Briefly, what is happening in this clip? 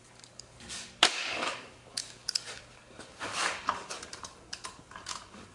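Scattered sharp metal clicks and clanks with short scraping rustles, from hands-on work on a tracked snowblower's drive frame, sprockets and rubber tracks.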